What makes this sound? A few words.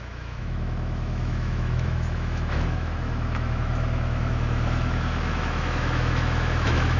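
truck engine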